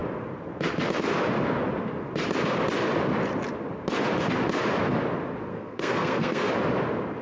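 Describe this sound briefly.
Aerial firework shells bursting in a rapid sequence, each loud bang fading away quickly.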